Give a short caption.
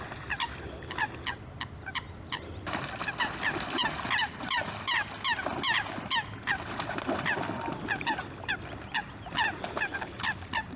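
Eurasian coots fighting on the water.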